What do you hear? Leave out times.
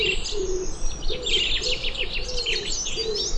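Several songbirds chirping and singing, with overlapping short calls, quick trills and rapid note series. A fainter low wavering sound runs underneath.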